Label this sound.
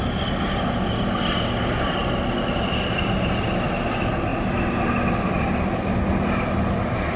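engine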